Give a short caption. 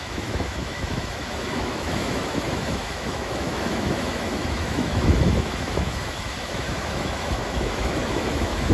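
Churning, rushing water in a ship lift's trough in front of an inland freighter's bow, over a steady low rumble.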